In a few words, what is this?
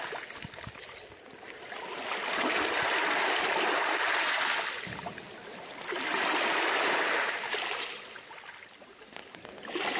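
waves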